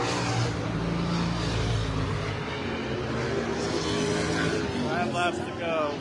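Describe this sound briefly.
A pack of Limited Late Model stock cars racing on a short oval track at full throttle. The engine sound swells and fades again and again as the cars come past and move away.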